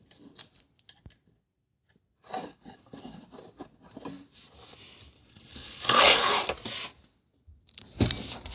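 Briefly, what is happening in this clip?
Plastic packaging rustling, crinkling and scraping as a plastic model airliner is unwrapped and lifted out of its moulded plastic tray. The rustles come in irregular spells.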